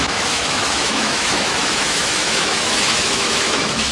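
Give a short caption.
Water splashing and running in the warm-water bath of a block-ice factory, where the filled ice moulds are dipped to loosen the frozen blocks; a steady, rain-like hiss.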